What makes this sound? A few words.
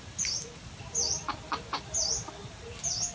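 chicken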